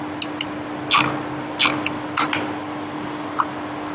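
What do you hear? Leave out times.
Logitech M720 Triathlon wireless mouse buttons being clicked: about a dozen short, sharp clicks at irregular intervals, several in quick pairs, including presses of the button behind the scroll wheel. A faint steady hum lies underneath.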